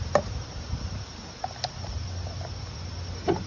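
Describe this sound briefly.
Scattered light clicks and knocks of a plastic mower rear wheel and its steel axle bolt being handled on asphalt.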